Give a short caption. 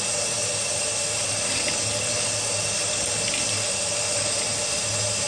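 Tap water running into a stainless steel sink over soapy sponges, with wet squishing and crackling as gloved hands squeeze and rinse a gold glitter scouring sponge.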